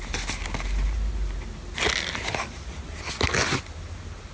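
Cardboard toy packaging being opened by hand: three short bursts of crinkly scraping and rustling as flaps and a card insert are pulled, the last, near the end, the loudest.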